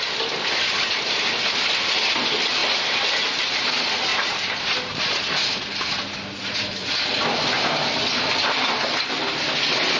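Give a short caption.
Demolition excavator's steel bucket crushing and dragging through rubble of broken brick, concrete and twisted metal.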